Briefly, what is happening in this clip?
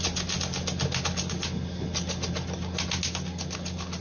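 Tap water running into a stainless steel sink while hands rub and rinse a whole fish, giving a rapid, irregular patter of small splashes and wet slaps.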